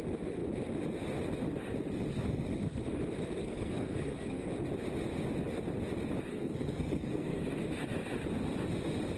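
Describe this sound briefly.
Steady wind rush buffeting the microphone of a camera on a sport motorcycle cruising at road speed, mixed with the bike's engine and tyre noise.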